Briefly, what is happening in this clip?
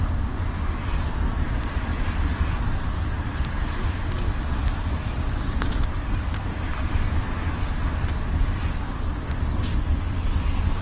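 Inside a coach driving at motorway speed: a steady low engine and tyre rumble with even road noise.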